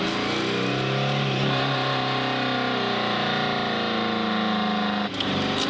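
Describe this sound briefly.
A log truck's diesel engine running hard.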